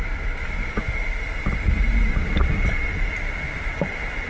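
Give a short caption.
Air bubbling and water churning in an aerated seaweed tank, heard from underwater through the camera housing: a low, uneven rumble with scattered clicks and knocks. A steady high whine runs underneath.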